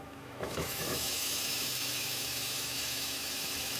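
Chopped onion dropped into hot oil in a stainless steel frying pan: a few soft knocks about three-quarters of a second in, then a steady sizzle as the onion starts to fry.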